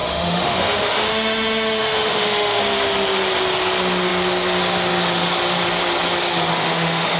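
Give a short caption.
Dodge Ram's Cummins turbo-diesel engine run at full throttle while the pickup pulls a weight-transfer sled, a loud steady drone under heavy load.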